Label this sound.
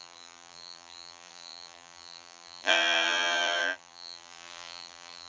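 deer call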